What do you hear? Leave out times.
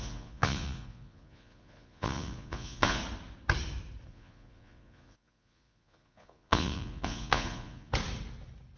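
Kickboxing strikes landing on hand-held striking pads: boxing-gloved punches and bare-shin roundhouse kicks, each a sharp smack with a short echo. They come in three quick runs of about four hits each, the four-count of kick, cross, hook and kick.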